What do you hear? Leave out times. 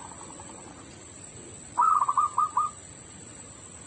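Zebra dove (perkutut) calls.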